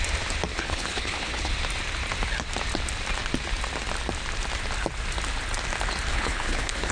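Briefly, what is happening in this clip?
Steady rain falling on an umbrella, with many individual drops tapping sharply on the fabric over an even hiss, and a low rumble underneath.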